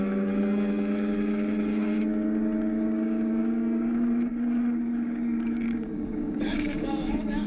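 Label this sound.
electric motor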